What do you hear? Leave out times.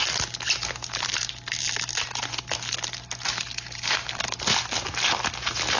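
A 2020 Topps MLS trading-card pack wrapper being torn open and crinkled by hand.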